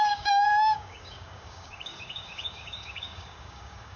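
A high-pitched voice holds two steady notes in the first second, then, from about two seconds in, faint short chirps repeat about four times a second, like a small bird calling.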